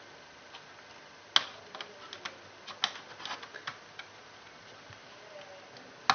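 Scattered small, sharp clicks and taps of plastic and metal parts as a laptop battery pack and its connector are fitted into the opened chassis, about nine in all at irregular intervals.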